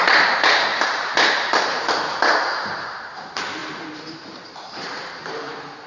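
Table tennis ball bouncing: a string of sharp ticks about three a second, ringing in a large hall, then a few more spaced-out ticks as it fades.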